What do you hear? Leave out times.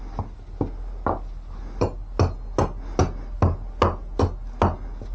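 Camp axe chopping into a stick of very hard wood with short, quick strokes.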